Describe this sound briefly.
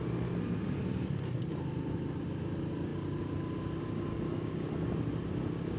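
Motorcycle engine running steadily at cruising speed as the bike rides along the road.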